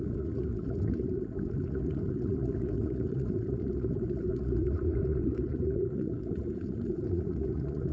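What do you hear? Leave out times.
Steady, muffled low rumble of water heard underwater, with air bubbling from the sea-walk diving helmets.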